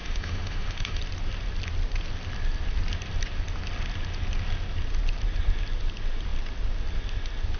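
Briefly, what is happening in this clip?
Steady low wind rumble on a bicycle-mounted action camera's microphone while riding over a snow-covered road, with the faint hiss of tyres on snow and scattered small ticks throughout.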